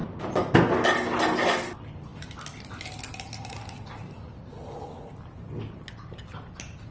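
Metal scissors and a plastic bottle being handled while she works at the bottle's foil seal: clinks and clatter, loudest for about a second and a half near the start, then lighter scattered clicks and rustling.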